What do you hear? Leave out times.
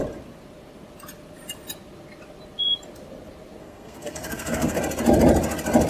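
Tajima multi-head embroidery machine stitching, a fast, even needle chatter.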